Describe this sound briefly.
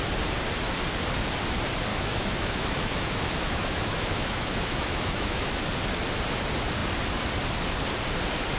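Steady pink noise: an even static hiss like a radio tuned between stations, unchanging in level.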